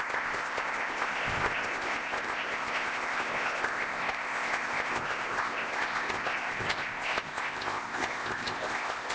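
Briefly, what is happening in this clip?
Audience applauding.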